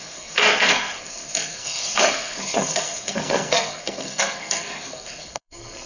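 Steel ladle stirring curry in an earthenware clay pot, scraping and knocking against the pot's side at irregular intervals, over a faint sizzle of the simmering curry.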